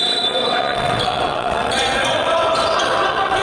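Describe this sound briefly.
Live basketball game in a gymnasium: the ball bouncing on the hardwood floor, with voices throughout.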